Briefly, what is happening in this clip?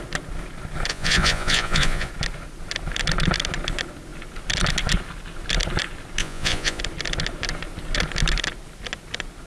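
Mountain bike clattering down dirt singletrack.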